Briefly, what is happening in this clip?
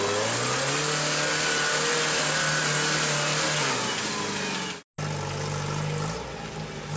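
UAZ-469 off-road vehicle engines revving and working under load on steep slopes, the pitch rising and falling with the throttle.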